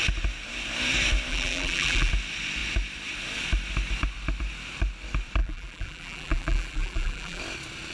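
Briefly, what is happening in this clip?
Husqvarna TC250R motocross bike's engine revving up and down as it is ridden hard around a dirt track, with heavy wind buffeting on the helmet-mounted microphone.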